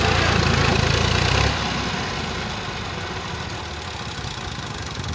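Massey Ferguson tractor's diesel engine running steadily as it hauls a trolley loaded with sand. The engine note drops and grows quieter about one and a half seconds in.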